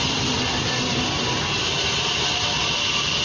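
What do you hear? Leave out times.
Large vertical bandsaw running and cutting through log sections, a steady high hiss of the blade in the wood, with a couple of short knocks.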